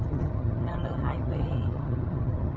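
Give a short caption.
Car interior noise at highway speed: a steady low rumble of road and engine, with voices talking briefly now and then.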